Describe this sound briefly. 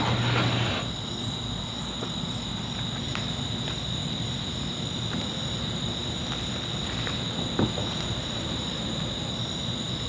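Steady high-pitched chirring of night insects, with a faint even pulsing above it, and a few faint clicks scattered through.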